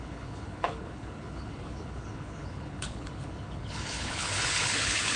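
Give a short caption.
Food frying in hot oil in a pan while being stirred: a few utensil clicks and knocks against the pan over a soft sizzle.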